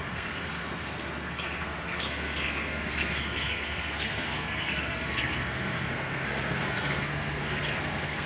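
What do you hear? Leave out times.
Outdoor ambience with many small birds chirping throughout, over a steady low hum.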